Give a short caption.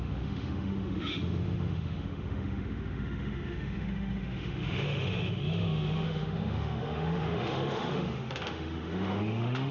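Supercar engines running steadily at low revs.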